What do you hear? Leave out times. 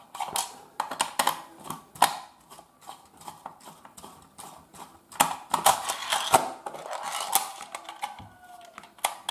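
Small screwdriver turning the screws out of a plastic extension board's cover: a dense run of small clicks and scrapes of metal on screw heads and the plastic case, with a faint creak between them.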